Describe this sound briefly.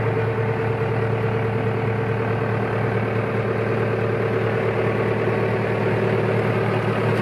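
John Deere 6200 tractor's four-cylinder turbo diesel idling, heard from inside the cab.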